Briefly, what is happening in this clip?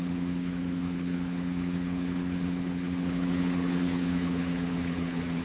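The Twin Otter's two Pratt & Whitney PT6A turboprop engines and propellers drone steadily, heard from inside the cockpit, as the aircraft makes its final approach and lands.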